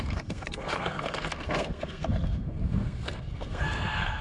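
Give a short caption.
Clicks, knocks and rustling from handling a triggerfish on a plastic fishing kayak while the hook is worked free with pliers, over a steady low rumble of wind.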